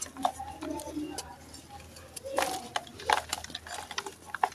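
Dry chunks of sand cement crumbled between the fingers: irregular, gritty crunches and crackles as they break apart, with loose grains falling into a clay bowl.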